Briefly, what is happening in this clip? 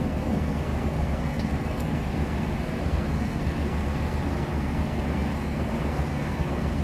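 1968 Pontiac Firebird's power convertible top being raised, its electric-hydraulic pump motor running with a steady hum.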